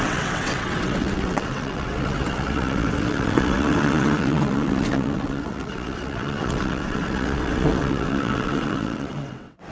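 Vehicle engine and road noise heard from inside the cab while driving through town traffic: a steady low rumble with a few small clicks and knocks. It cuts off abruptly just before the end.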